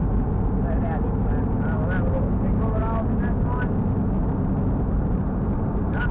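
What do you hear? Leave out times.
Vehicle running along a country road, heard from inside the cabin: a loud, steady low rumble of engine and road noise, with snatches of indistinct talk over it.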